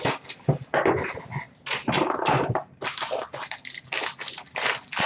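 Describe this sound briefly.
Hockey card pack wrapper crinkling and tearing as it is pulled open, with cards and packaging handled in between: a string of irregular sharp crackles and clicks.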